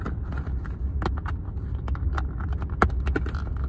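Scattered clicks and crackles of a clear plastic takeout container being handled, with one sharper click about three seconds in, over the steady low hum of a car cabin.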